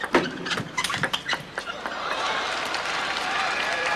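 A table tennis rally: the ball struck back and forth, sharp clicks of bats and table at an uneven rate over the first two seconds. Then an arena crowd cheers and applauds the won point, growing louder.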